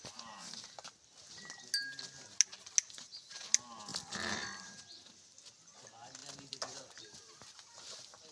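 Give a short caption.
Nili-Ravi water buffalo being led on foot over dry dirt: scattered hoof steps and a few low calls from the animal.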